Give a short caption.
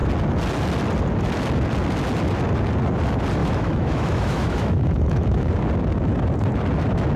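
Strong wind blowing over the microphone, loud and steady throughout.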